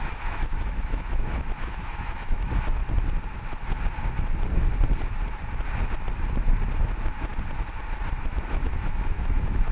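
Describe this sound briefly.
Wind buffeting the microphone of a camera riding along on a moving road bike, a deep gusty rumble that rises and falls irregularly, over a steady rush of road noise.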